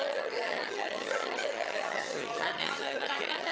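Many students talking at once: a steady, overlapping chatter of voices with no single speaker standing out.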